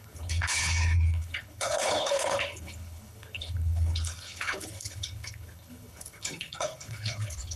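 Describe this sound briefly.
Hot oil sizzling as fried semolina-and-potato squares are lifted out of a deep-frying pan with a wire spider skimmer, with small clinks and scrapes of the metal skimmer and a few louder splashy bursts as pieces come out of the oil.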